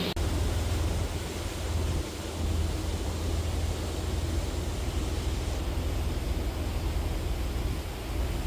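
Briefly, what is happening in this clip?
Ferry engines running at cruising speed over the rush of the wake and wind, the hum pulsing in a slow, even beat.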